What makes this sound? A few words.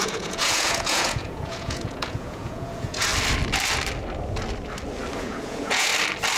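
lentils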